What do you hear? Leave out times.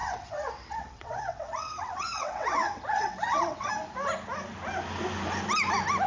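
Litter of two-week-old hovawart puppies squeaking and whimpering without pause, many short high cries overlapping one another.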